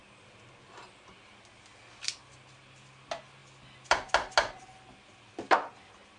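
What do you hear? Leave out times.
Sharp metal clicks and clinks as a freshly machined pulley is handled on a DC treadmill motor's shaft.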